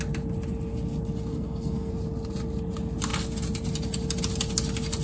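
Light clicks and rattles from handling spice containers, a few near the start and a denser run about three to four and a half seconds in, over a steady low hum.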